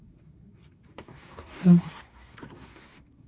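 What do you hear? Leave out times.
Cardboard shipping box being opened by hand: a couple of light clicks.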